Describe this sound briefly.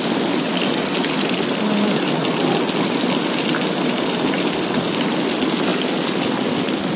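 Water gushing out of a fish-transport tank's outlet and splashing onto a metal chute in a steady, unbroken rush, as the tank is emptied to release fish for stocking.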